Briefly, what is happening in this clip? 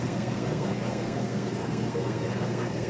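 Aquarium air pump and air-driven filter running: a steady low hum under a constant wash of bubbling water.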